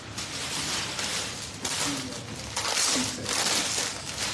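Rustling handling noise from clothes and their packaging being moved about: a few short crinkly bursts, the loudest about three seconds in.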